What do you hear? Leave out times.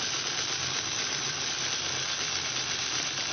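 Small battery-powered electric motor running steadily, turning a model windmill's lantern-wheel gearing and plastic propeller blades, which set up a steady high whirr.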